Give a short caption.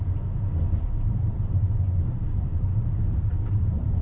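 CAF Urbos 100 tram running, heard from the driver's cab.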